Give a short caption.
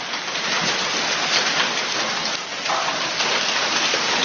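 Heavy rain and nickel- to quarter-sized hail pelting the pavement: a loud, dense, steady hiss crowded with sharp ticks of hailstones striking.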